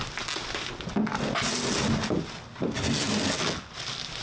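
Bubble wrap crinkling and rustling against a cardboard box as a large wrapped part is lifted out, with two sharp cracks, about a second in and near the three-second mark.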